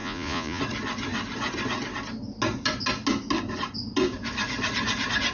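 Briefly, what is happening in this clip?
Wire whisk beating an egg and milk custard mixture in a metal saucepan: a fast, steady scraping as the wires rub the bottom and sides of the pan.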